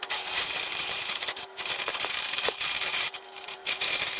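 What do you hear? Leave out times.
WEN benchtop drill press running a hole saw into steel tubing: a steady motor hum under a scraping cut.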